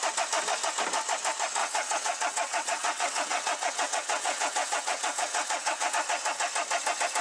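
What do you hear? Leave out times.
Peugeot 205 diesel engine cranking over on the starter motor without catching, an even, rapid beat of compression strokes while ether is sprayed into the intake. The owner puts the failure to fire down to air in the fuel system.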